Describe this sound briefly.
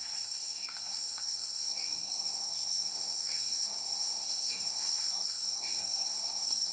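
Rainforest insect chorus: a steady, high, continuous shrill.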